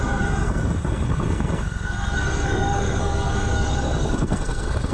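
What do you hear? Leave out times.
CH-47F Chinook tandem-rotor helicopter heard from inside the cabin: loud, steady rotor and engine noise.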